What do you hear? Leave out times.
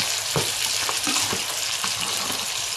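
Ground meat sizzling in a hot frying pan of onions as it is scraped in from a plastic tub.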